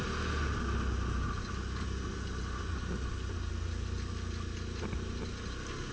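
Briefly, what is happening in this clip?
Stels Guepard 850 ATV engine running while riding off-road, its pitch rising and falling with the throttle.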